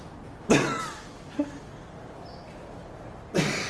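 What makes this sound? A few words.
man coughing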